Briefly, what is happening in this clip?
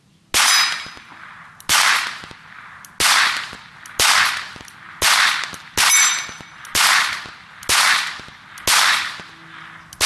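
Glock 17 Gen 5 9mm pistol firing a long string of single shots.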